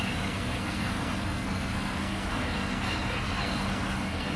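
Coach bus engine and road noise heard from inside the moving bus cabin: a steady drone with a constant low hum under it.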